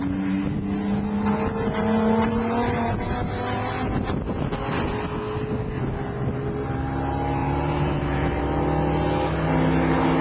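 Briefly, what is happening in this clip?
Car engines at hard throttle on a race track, the pitch climbing and dropping back in steps as they shift up through the gears.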